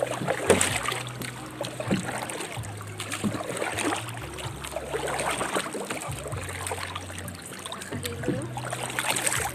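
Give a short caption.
Sea water splashing and sloshing, with irregular short splashes over a low hum that comes and goes in blocks.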